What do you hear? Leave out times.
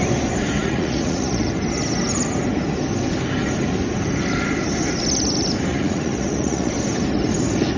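Outdoor ambience that starts abruptly: a steady, even rushing noise with faint, scattered bird chirps.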